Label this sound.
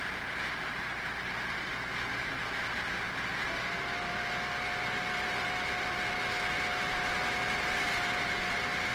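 steam whistle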